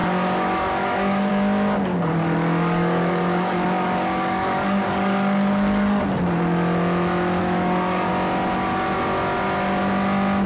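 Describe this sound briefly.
Saab 900 race car's turbocharged four-cylinder engine, heard from inside the cabin, running hard under full throttle.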